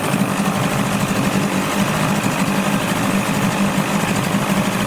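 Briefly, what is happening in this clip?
Evinrude 35 hp two-cylinder two-stroke outboard running steadily with its cowling off, a fast, even mechanical clatter that holds the same speed throughout.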